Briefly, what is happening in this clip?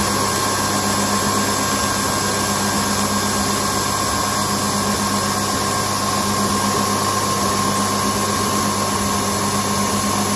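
Pod coffee machine running as it dispenses coffee into a mug: a steady motor and pump hum.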